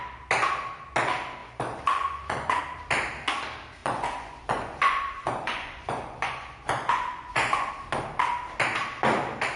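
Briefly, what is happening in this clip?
A long table tennis rally.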